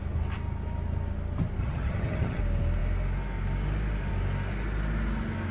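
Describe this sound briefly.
Honda people carrier's engine running at low speed as the car manoeuvres close past the microphone, a steady low rumble with tyre noise.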